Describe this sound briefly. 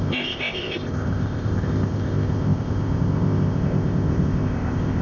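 Steady road traffic rumble.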